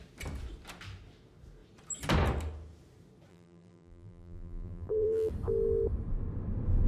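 A door shuts with a single thud about two seconds in, after a few faint knocks. Near the end a British telephone ringing tone is heard in the earpiece, a double ring twice, over a low hum.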